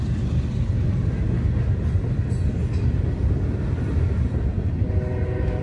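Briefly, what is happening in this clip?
A CSX freight train rolling through a grade crossing.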